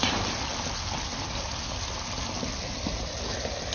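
Steady sizzling hiss of chopped beef cooking in its juices in a frying pan, with one light click about three and a half seconds in.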